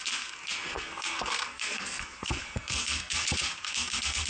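Paintball marker firing close by: single shots at first, then a fast string of about eight shots a second in the second half.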